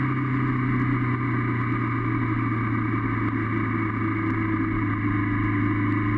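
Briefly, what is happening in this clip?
Honda CB500F parallel-twin motorcycle engine running under way at steady revs.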